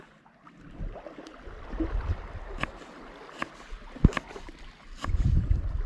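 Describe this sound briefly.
Kitchen knife slicing a white radish on a wooden cutting board: a sharp tap each time the blade goes through and meets the board, at irregular intervals.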